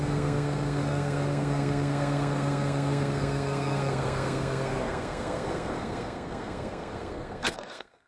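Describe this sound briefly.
Electric motor and propeller of an FPV flying wing running with a steady hum, under loud wind rush on the onboard camera's microphone.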